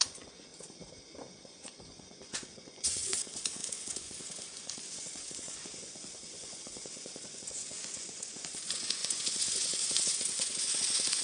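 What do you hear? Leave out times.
Takoyaki batter sizzling in a hot takoyaki pan.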